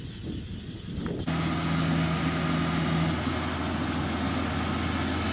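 Rice combine harvester's diesel engine running steadily at close range, coming in abruptly about one and a half seconds in; before that the engine is fainter and more distant.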